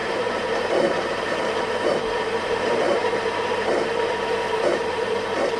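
Metal lathe turning a 1045 steel shaft while a tool cuts a groove into it: a steady spindle hum with a cutting tone that swells and fades every second or so.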